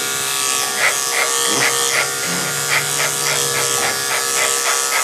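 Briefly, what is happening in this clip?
Andis 5-speed electric dog clipper with a 7 blade running steadily, buzzing as it is worked through a dog's coat.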